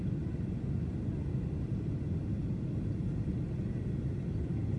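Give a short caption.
Inside an airliner cabin during the descent, the turbofan engines and rushing airflow make a loud, steady low rumble with a faint steady high whine.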